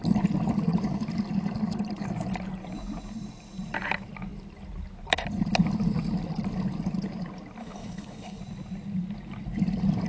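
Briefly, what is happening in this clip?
Scuba diver breathing underwater through a regulator.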